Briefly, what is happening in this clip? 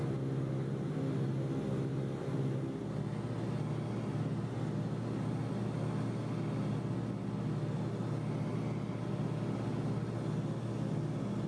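Piston aircraft engine and propeller droning steadily as heard inside the cockpit in flight.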